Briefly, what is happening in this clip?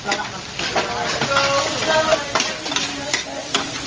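Rice being stir-fried in a large shallow steel pan, with a steady sizzle. Two metal ladles clack and scrape against the pan over and over, in quick, irregular strokes.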